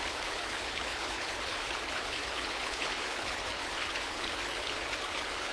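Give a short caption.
Steady, even rushing of water, with a few faint ticks scattered through it.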